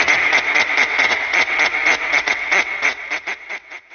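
A rapid series of duck quacks, about four a second, dying away toward the end over a faint steady high tone.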